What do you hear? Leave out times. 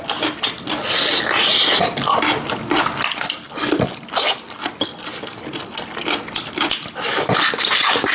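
Eating sounds: chewing and biting into braised pork backbone meat held on the bone, with many short clicks of chopsticks and utensils against ceramic bowls and plates.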